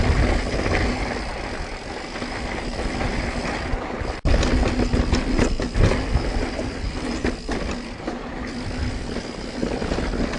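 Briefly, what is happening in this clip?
Mountain bike riding down a rocky dirt singletrack: tyres crunching over dirt and stones and the bike rattling over bumps, with a few sharp knocks from hits.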